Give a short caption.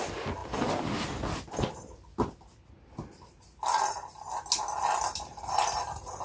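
Plastic wobbling tumbler cat toy rocking, with the ball inside rattling and clattering against the shell in two long spells.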